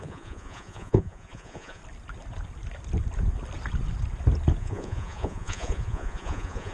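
Plastic kayak moving through choppy water: water slapping and splashing against the hull at irregular moments, the sharpest just after the start, near a second in and around four seconds in, over a steady low rumble of wind on the microphone.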